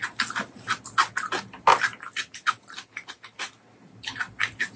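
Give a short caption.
Close-miked eating sounds of mutton curry and rice eaten by hand: wet chewing, lip smacks and mouth clicks.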